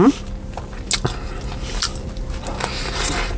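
A short closed-mouth 'mm-hmm' of approval, then a person chewing a mouthful of fried fish sandwich with a few sharp mouth clicks and soft crunching.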